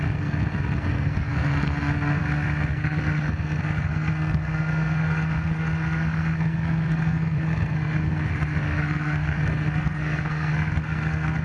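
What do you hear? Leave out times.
Comer 50cc two-stroke kart engine running hard at a steady pitch.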